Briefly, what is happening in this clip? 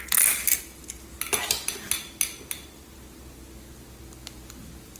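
Hands handling small plastic containers and a plastic capsule ball with a small metal coil spring toy inside: scattered clicks and taps.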